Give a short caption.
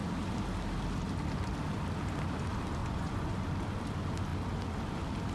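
Steady rain falling on waterlogged ground and running runoff, with scattered drops ticking close by and a low steady hum underneath.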